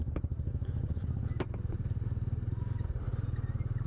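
Motorcycle engine running steadily under way, a rapid, even low pulsing from its firing. Two short clicks stand out, about half a second and one and a half seconds in.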